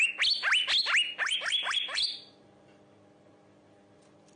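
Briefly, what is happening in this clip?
Female Asian fairy-bluebird (cucak biru) calling in two loud bursts of rapid, sharply falling whistled notes.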